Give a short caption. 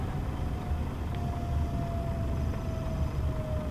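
Scania K124 city bus heard from inside the passenger cabin: its diesel engine runs with a steady low rumble as the bus drives along.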